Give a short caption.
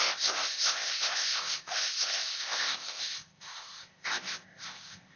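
Hand trowel scraping and smoothing wet cement plaster on concrete stair steps, in repeated strokes with short pauses.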